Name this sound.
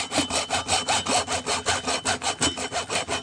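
hacksaw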